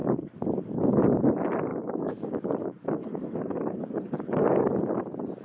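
Wind buffeting the camera microphone in uneven gusts, surging loudest about a second in and again about four and a half seconds in.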